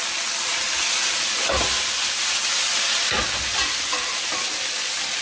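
Wet spaghetti sizzling in hot pancetta fat in a nonstick frying pan, a steady hiss. Metal tongs knock against the cookware twice, about one and a half seconds in and again a second and a half later.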